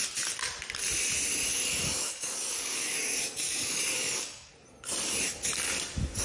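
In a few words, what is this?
spray can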